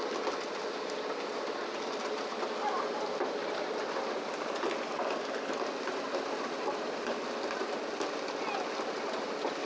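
Steady hiss of water spray and splashing along a tuna pole-and-line boat's hull, with scattered sharp knocks and slaps of tuna landing on the deck, the strongest about six and a half seconds in.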